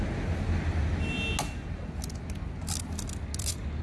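Wrench loosening the 8mm handlebar bolts on a Royal Enfield Himalayan, making metallic tool clicks: one sharp click about one and a half seconds in, then a string of lighter clicks. A steady low rumble runs underneath.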